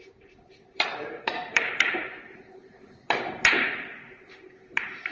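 Three-cushion carom billiards shot: the cue tip strikes the cue ball about half a second in, then a run of about eight sharp clicks and knocks as the balls hit each other and rebound off the cushions over the next four seconds.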